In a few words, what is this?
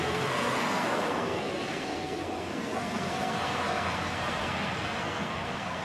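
train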